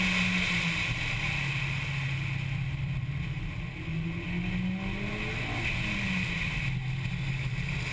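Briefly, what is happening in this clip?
Mitsubishi Lancer Evolution X's turbocharged 2.0-litre four-cylinder engine pulling hard through an autocross run, its revs climbing and dropping again and again as the driver accelerates and lifts between cones, over steady wind and road noise.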